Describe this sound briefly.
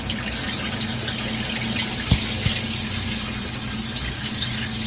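Reef aquarium water circulating: a steady trickle of moving water over a low, even hum.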